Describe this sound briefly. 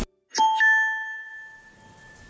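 Steady rain with rolling thunder.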